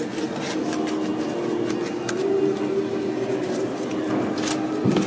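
Flexible plastic puzzle-lamp pieces being bent and hooked together by hand: scattered light clicks and rustles, a few seconds apart, over a steady low hum.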